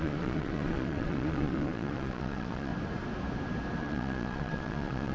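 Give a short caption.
Steady, loud hum and rumble of Shinkansen bullet trains standing at a station platform.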